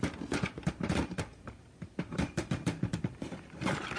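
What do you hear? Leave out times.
Small plastic fidget toys being handled and set back into a plastic storage drawer: a run of irregular light clicks and taps.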